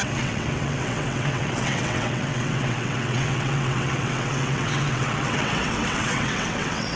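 A hydraulic power pack's electric motor and pump whining steadily for about a second, cut off abruptly. Then a broad machinery rumble around a truck on a tippler platform, with a steady low hum that stops about five and a half seconds in.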